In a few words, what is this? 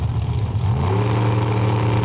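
drag car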